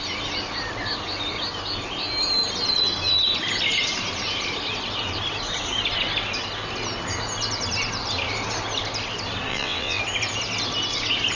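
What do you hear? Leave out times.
Small birds chirping and singing throughout, with quick repeated notes and trills, over a steady low hum.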